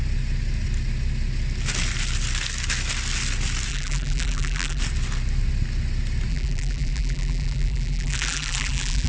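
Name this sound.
car engine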